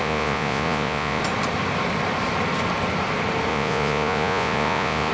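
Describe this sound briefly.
Steady cabin noise inside an Airbus A320 on final approach: engine and airflow rush with the flaps extended, under an even mid-pitched whine.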